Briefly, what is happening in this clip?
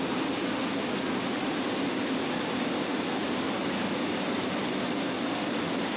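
Steady rumbling background noise of a large warehouse store's interior.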